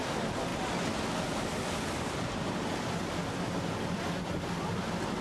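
Steady rush of wind buffeting the microphone over open sea water, with a low hum beneath.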